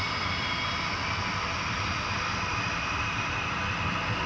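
Lockheed SR-71 Blackbird's twin Pratt & Whitney J58 turbojets running on the runway: a steady low rumble under a high turbine whine that slowly rises in pitch.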